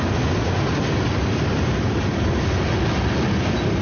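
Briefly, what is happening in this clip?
Freight train of coal cars rolling past: a steady, loud rolling noise of steel wheels on the rails.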